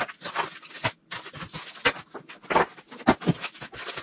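A small cardboard box and a small plastic part being handled: a run of irregular scratches, rustles and light clicks, a few of them louder about three seconds in.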